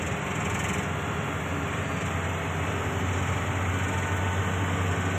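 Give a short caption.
Komatsu HD465-7 haul truck's six-cylinder diesel engine running steadily at about 1,300 to 1,700 rpm as the truck drives at low speed, with a deep, even hum.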